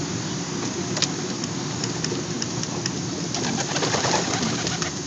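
Domestic pigeons cooing faintly, with scattered sharp clicks and taps that thicken into a flurry about three and a half seconds in.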